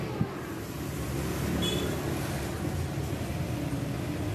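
Steady low rumble of road traffic, with a single sharp metallic knock about half a second in as the steel shaker cup is handled, and a brief high squeak near two seconds.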